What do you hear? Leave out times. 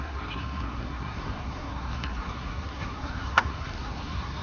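Lumpiang togue (bean sprout spring rolls) sizzling in hot oil in a frying pan. A steady hiss.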